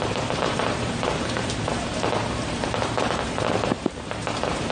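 Distant fireworks going off in quick, irregular pops and crackles, several a second, over a steady low hum.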